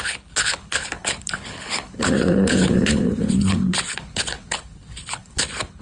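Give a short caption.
A deck of tarot cards being shuffled overhand by hand: a run of quick, soft card clicks and slaps.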